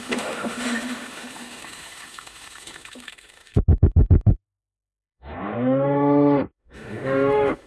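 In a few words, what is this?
cow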